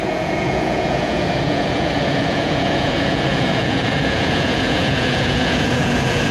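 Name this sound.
train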